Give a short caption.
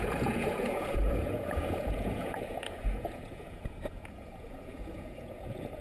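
A front-crawl swimmer's arm strokes and kicks heard from underwater.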